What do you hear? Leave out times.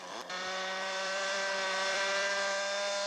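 RC model airplane engine running at high revs with a steady high-pitched buzz.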